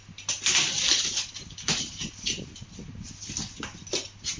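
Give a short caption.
Cardboard cartons being handled and a taped box slit open with a utility knife.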